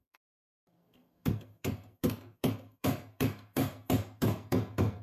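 A hand repeatedly striking a chrome corner piece to drive it down the grooves between a foosball table's wooden side and end panels: about a dozen even knocks, roughly two and a half a second, starting about a second in.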